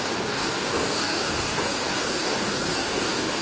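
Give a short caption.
Water rushing steadily in a channel, a loud, even hiss whose tone shifts abruptly a few times.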